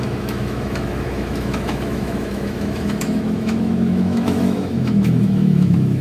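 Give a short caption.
A motor running steadily with an even hum, and scattered sharp clicks and clanks of hand tools on a car's front suspension.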